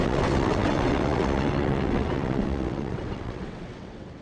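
Train running on rails: a steady rush of wheel and track noise that fades away over the last two seconds.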